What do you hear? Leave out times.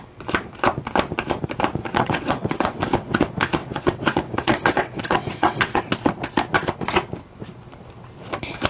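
A deck of tarot cards being shuffled by hand.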